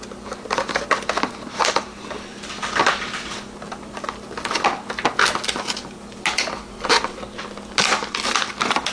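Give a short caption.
Pringles can being opened by hand: the plastic lid and cardboard tube tapped and handled.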